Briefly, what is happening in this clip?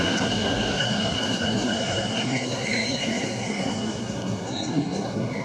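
JR East E233 series electric commuter train approaching and passing, with a rumble and clatter from the wheels and a whine falling in pitch.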